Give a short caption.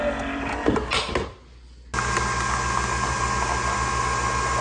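Table clatter of plates and cutlery under background chatter.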